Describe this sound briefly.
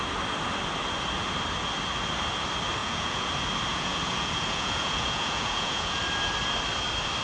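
Steady wind rushing and buffeting over the microphone at the top of a tall open tower, with a faint constant high whine running underneath.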